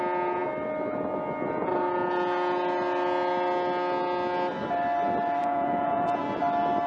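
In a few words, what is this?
ship horn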